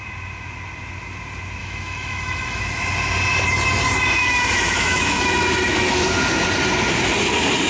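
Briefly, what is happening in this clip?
Norfolk Southern freight train with a Tier 4 lead locomotive approaching at speed.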